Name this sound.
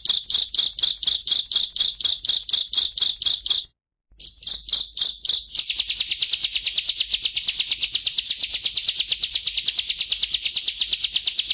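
songbird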